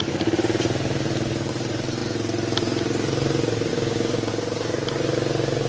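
An engine running steadily at an even pitch, with a few short, faint high ticks.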